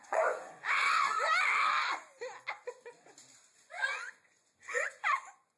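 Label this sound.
dog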